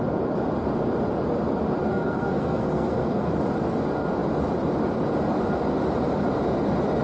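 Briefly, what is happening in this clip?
E7-series Shinkansen pulling out of the platform and gathering speed.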